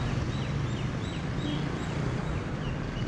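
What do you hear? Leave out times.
Steady rush of wind on a bicycle-mounted action camera's microphone while riding, mixed with road traffic noise.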